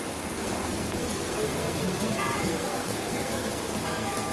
Český Krumlov, Tschechische Republik - Krumauer Turmfanfare
Český Krumlov, Czech Republic